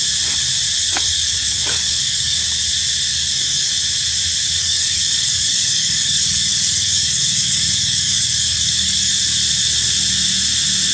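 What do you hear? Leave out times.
Steady high-pitched insect drone, with a low rumble underneath and a few faint clicks.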